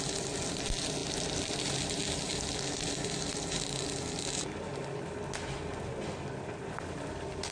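Chopped coconut, curry leaves, dried red chillies and lentils sizzling as they roast in oil in a pan, with a few sharp clicks. The sizzle thins out about four and a half seconds in.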